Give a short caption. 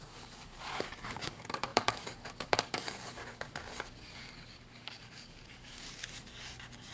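Magazine pages rustling and crinkling under a hand as a page is turned, in several irregular bursts with sharp paper crackles.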